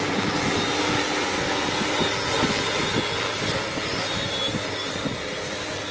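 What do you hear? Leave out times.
Multirotor agricultural spraying drone.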